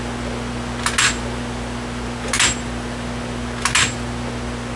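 Zenith Space Command mechanical remote control being pressed over and over, each press a sharp double click as its spring hammer strikes an aluminium tone rod, about once every second and a half. It is sending the first alignment tone to the receiver chassis. A faint steady hum runs underneath.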